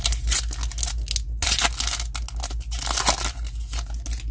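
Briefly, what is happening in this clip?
Silver foil trading-card pack being torn open and crinkled by hand.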